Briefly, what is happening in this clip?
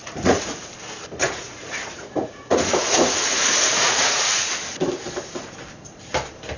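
Household items being handled while tidying a room.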